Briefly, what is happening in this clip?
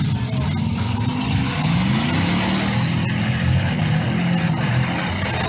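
Engines of several demolition derby pickup trucks running and revving together.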